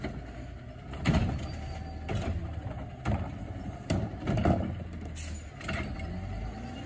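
Front-loader garbage truck idling while its Curotto-Can automated arm grabs a plastic wheeled trash cart, tips it and sets it back down. Sharp knocks and bangs about a second apart come from the cart being handled.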